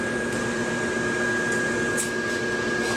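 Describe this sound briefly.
Electric blower fan of an inflatable lawn ornament running steadily.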